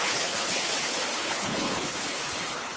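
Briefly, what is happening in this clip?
Wind gusting on the microphone over the wash of sea waves. The hissing noise swells louder in several gusts, with low buffeting thumps now and then.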